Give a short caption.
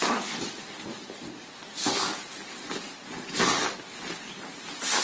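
Small dog, freshly bathed, rubbing its head and body against a duvet.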